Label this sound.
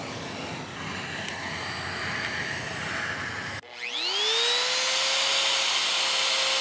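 router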